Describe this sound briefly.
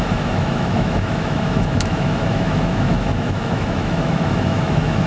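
Car driving, heard from inside the cabin: steady engine and road noise, heaviest in the low end.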